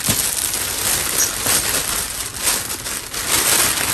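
Plastic packaging crinkling and rustling as it is handled and pulled open by hand, with many small crackles.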